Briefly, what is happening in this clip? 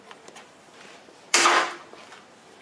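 Scattered clicks and metallic clinks of needle-nose pliers working a spring hose clamp and a small rubber fuel hose inside a generator's housing.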